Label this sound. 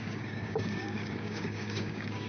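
concrete mixer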